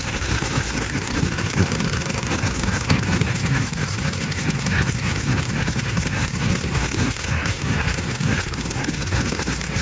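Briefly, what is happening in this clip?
Rolls-Royce Griffon Mk 58 V12 aero engine in a tractor-pulling machine idling steadily, with no revving, on a test run after its supercharger clutch was rebuilt and a new fuel distribution fitted.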